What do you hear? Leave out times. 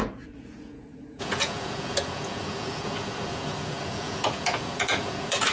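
Household handling noises.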